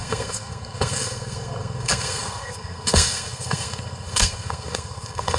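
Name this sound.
chopping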